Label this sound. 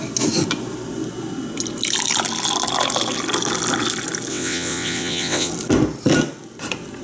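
pouring liquid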